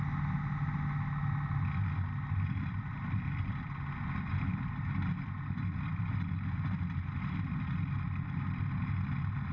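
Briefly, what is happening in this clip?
Rans S7S's Rotax 912 four-cylinder four-stroke engine and propeller running steadily at low power while the plane taxis on the ground.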